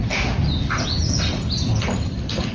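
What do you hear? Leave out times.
Small birds chirping over a steady low background rumble, with scattered short clicks.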